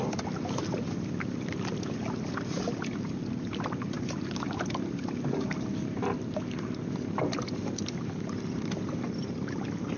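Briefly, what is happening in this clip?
Steady low hum of a small boat's motor on the river.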